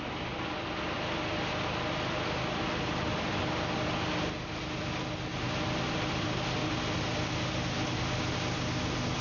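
Two GE diesel-electric freight locomotives, an ES44AC-H and an AC44CW, running at full power as they haul a heavy loaded train, nearing and passing close by near the end. It is a steady, loud engine drone with a constant low hum under a dense rush of noise.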